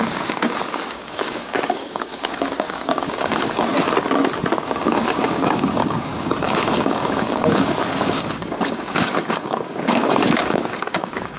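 Footsteps crunching along a path, with many irregular sharp crackles and clicks, picked up by a camera strapped to the walker's chest.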